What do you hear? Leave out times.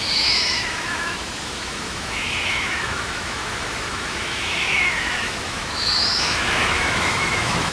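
An elderly calico cat screaming.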